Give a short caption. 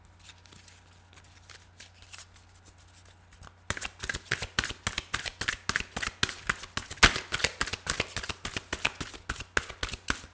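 A deck of cards being shuffled by hand.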